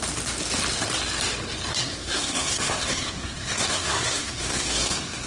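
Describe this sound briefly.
Plastic shrink wrap being peeled and torn off a Blu-ray case.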